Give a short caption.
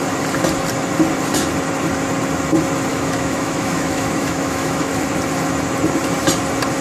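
A steady motor hum, with a wooden spoon stirring milky white sauce in a nonstick pan and a few light knocks of the spoon against the pan.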